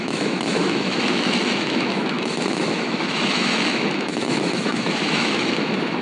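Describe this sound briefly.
Fireworks display.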